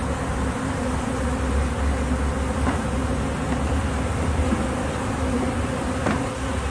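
Honey bees buzzing steadily around an opened hive, a constant hum with a couple of faint clicks midway.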